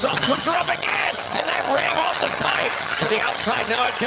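Ice hockey game sound: sharp clacks of sticks and puck over steady arena crowd noise, with a voice talking over it.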